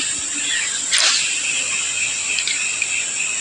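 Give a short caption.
Steady high-pitched insect drone.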